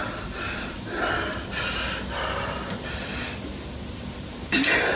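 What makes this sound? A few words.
breathing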